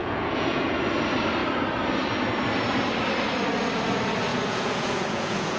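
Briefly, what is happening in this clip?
Airbus A350-900 jet engines running as it lands and rolls out on the runway.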